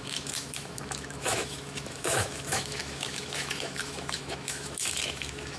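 Irregular crackling and sharp snaps of a large red shrimp's shell being pulled apart by hands in plastic gloves, with a few louder cracks along the way.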